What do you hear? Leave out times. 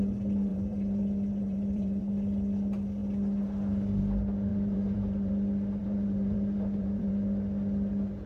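Whirlpool AWM1860 washing machine's motor turning the drum in its drain-and-rinse stage, in bursts.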